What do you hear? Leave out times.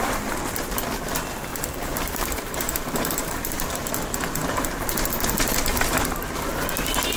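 Lane street ambience heard from a bicycle on the move.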